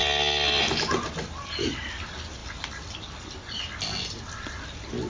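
A cow in labour moos once, a short call of under a second right at the start; after it there are only faint scattered sounds.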